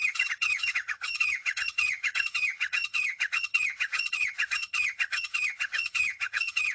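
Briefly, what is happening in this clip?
Female grey francolin calling.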